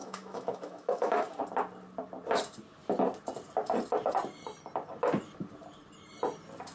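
Light, irregular clicks and scrapes of a screwdriver tightening the ground screw on a GFCI outlet, and of the bare copper ground wire and plastic outlet being handled.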